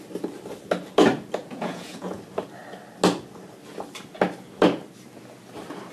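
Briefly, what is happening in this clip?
Jigsaw puzzle pieces being handled and pressed together on a tabletop: scattered light taps and clicks.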